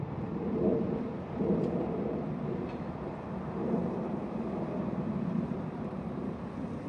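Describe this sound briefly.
Low, steady rumble of wind buffeting the microphone, with a few faint clicks.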